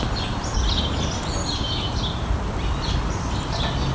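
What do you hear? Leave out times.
Small birds chirping and singing, many short repeated calls throughout, over a low steady rumble.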